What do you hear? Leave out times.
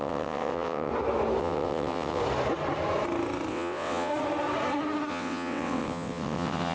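Racing car engine at high revs.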